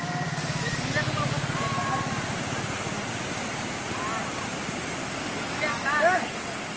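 Muddy floodwater rushing steadily through the broken arches of a collapsed small road bridge, with people's voices calling out over it, loudest about six seconds in. A low buzz runs under the water for the first three seconds.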